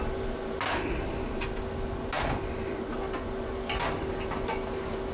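Aluminized steel exhaust pipe knocking and clinking against a steel welding table as it is turned and repositioned, with two louder clanks about a second and nearly two and a half seconds in. A steady hum runs underneath.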